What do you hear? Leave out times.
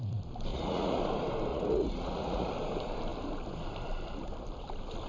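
Water splashing and rushing around a narwhal surfacing.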